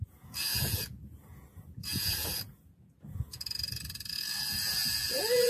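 Fishing reel working in two short bursts, then running steadily with a fast ratcheting rattle from about halfway, as a hooked fish is brought up on jigging tackle. Near the end a brief rising-and-falling voice sound.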